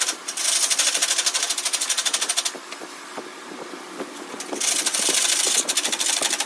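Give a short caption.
A turning tool cutting a wooden baton blank spinning on a spring pole lathe.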